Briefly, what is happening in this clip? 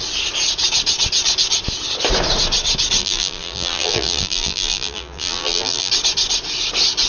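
Fine emery paper rubbed by hand in quick back-and-forth strokes around the inside of a motorcycle's brake drum, with a couple of short breaks. The rubbing roughens the braking surface that has been polished smooth by braking, so the brake shoes get grip again.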